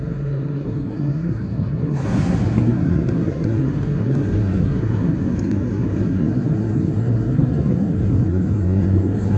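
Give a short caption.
MAZ-103 city bus heard from inside the cabin while driving: steady diesel engine hum with road noise.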